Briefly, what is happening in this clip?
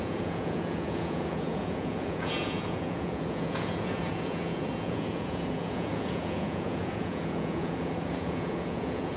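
Milwaukee core drill running steadily with its core bit cutting, a constant motor hum under a grinding noise. Occasional sharp clinks come through.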